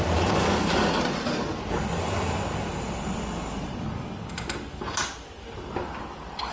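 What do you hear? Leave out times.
Pickup truck with a front-mounted snow plow running as it backs away over snow, its engine and tyre noise fading as it goes.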